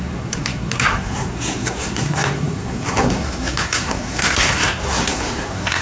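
Clear plastic zip-top bag crinkling and rustling as hands handle it and reach inside, with irregular short crackles.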